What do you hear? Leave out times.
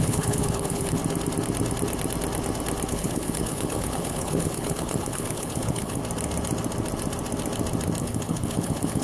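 Sewing machine doing free-motion embroidery, the needle stitching fast and steadily.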